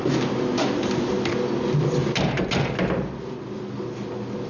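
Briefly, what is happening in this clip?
A metal-framed glass door being handled, giving a series of knocks and rattles.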